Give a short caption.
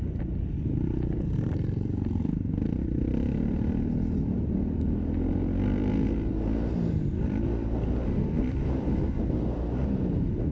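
Honda 450 motocross bike's single-cylinder four-stroke engine running hard around the track, its pitch rising and falling over and over with throttle and gear changes, heard from the bike's onboard camera.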